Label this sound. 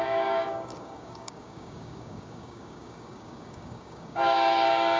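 train horn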